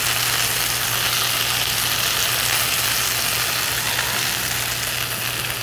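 Fish fillets frying in oil in a cast iron skillet over lowered heat: a steady sizzle.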